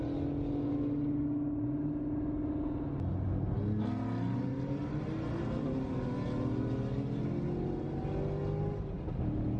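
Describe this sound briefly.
Several car engines running together at a street car meet, some holding steady while others rev, their pitch repeatedly climbing and falling.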